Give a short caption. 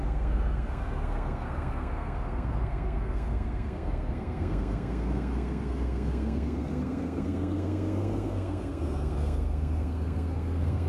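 Street traffic: cars and a truck passing on a multi-lane road over a constant low engine rumble, with engine notes rising and falling in pitch.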